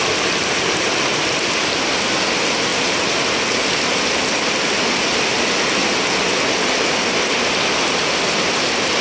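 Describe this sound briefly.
Rain falling steadily on wet pavement and puddles, an even hiss with no breaks.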